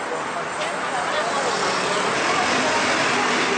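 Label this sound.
traffic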